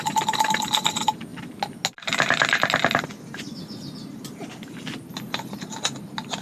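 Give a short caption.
Hacksaw cutting through green bamboo tubes: several spells of rapid back-and-forth rasping strokes, each breaking off abruptly, with lighter scrapes and knocks between them.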